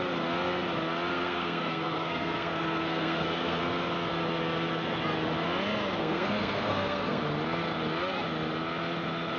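Jet-drive jon boat's engine running steadily at speed, over a rush of water along the hull. The engine pitch wavers briefly a few times in the second half.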